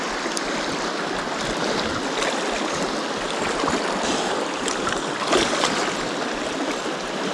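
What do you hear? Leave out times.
Rushing water of a river rapid, a steady broad wash.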